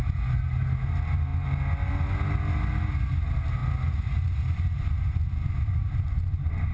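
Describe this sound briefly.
2005 Porsche 997 Carrera 2's flat-six engine driven hard on track, heard from inside the cabin: the revs climb and drop several times through gear changes, over a heavy rumble of road and wind noise.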